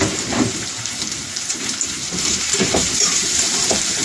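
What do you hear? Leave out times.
Diced carrot, sweet potato and chicken sizzling as they are stir-fried and tossed in a frying pan, with sharp clicks and scrapes of a utensil against the pan.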